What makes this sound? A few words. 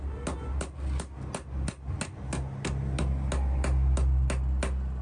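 hammer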